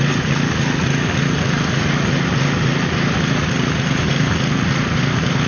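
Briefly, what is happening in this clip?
Walk-behind power trowel's small air-cooled petrol engine running steadily under load as its rotating blades float a fresh concrete slab.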